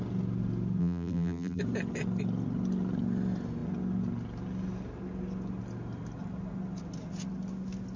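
A vehicle engine idling with a steady low hum, with a few sharp clicks about one and a half seconds in.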